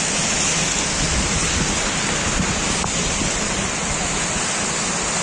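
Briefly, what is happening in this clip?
Small waves breaking on a sea shore with wind rumbling on the microphone: a steady rushing noise.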